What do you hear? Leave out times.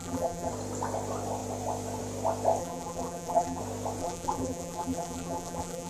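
Aquarium equipment humming steadily, with irregular bubbling and gurgling of water.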